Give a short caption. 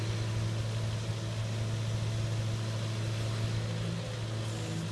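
PiggyBack truck-mounted forklift's engine running steadily as it is driven, its note shifting a few times with the throttle, with a few sharp clicks along the way.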